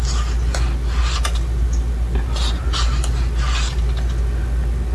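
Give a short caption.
Thick paper pages of a coloring book being turned by hand.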